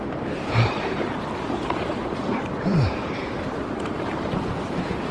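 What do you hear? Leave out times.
Steady rush of river water around a small boat on the move.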